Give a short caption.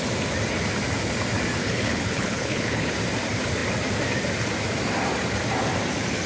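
Steady outdoor background noise: an even rushing hiss at a constant level, with no distinct events.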